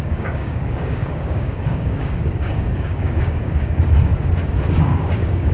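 Loaded covered hopper cars of a freight train rolling past close by: a steady low rumble of steel wheels on rail, with a few faint knocks.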